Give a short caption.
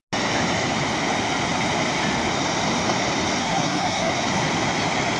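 Flooded river water rushing and churning through whitewater in a steady, even rush.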